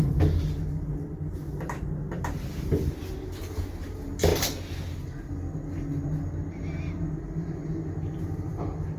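Passenger lift car travelling upward: a steady low ride hum with a few short knocks, the loudest about halfway. Right at the end a chime tone starts as the car arrives at its floor.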